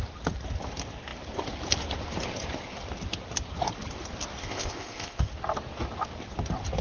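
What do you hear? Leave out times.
Freshly netted mullet dropping out of a cast net and flapping on a wet wooden boardwalk: a run of irregular light taps and slaps on the boards.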